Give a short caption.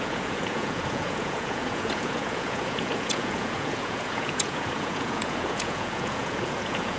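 Steady rushing noise like running water, with a few faint clicks scattered through.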